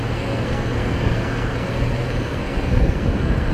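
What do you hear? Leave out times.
A motor vehicle engine running with a steady low hum.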